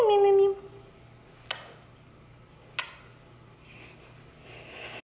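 German Shepherd puppy whining: one long whine that slides down in pitch, lifts briefly and falls away about half a second in. It is followed by two sharp clicks.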